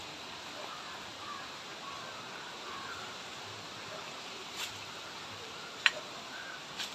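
Steady background hiss with scattered short bird calls, and one sharp click about six seconds in.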